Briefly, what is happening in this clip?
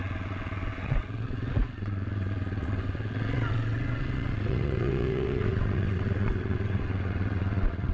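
ATV engine running steadily while riding a trail, its pitch rising and falling a little with the throttle, with a few short sharp knocks and clatter.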